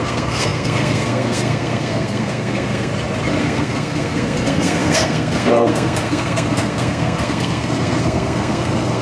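Water running steadily through a basement floor drain from a hose left on full flow, over a low steady hum.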